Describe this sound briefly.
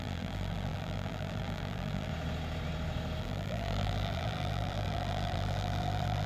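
John Deere 5310 tractor's three-cylinder diesel engine running steadily as it works through a muddy paddy field, with a steady whine over the engine note.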